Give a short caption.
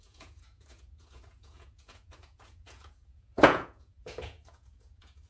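Art supplies being handled on a work table.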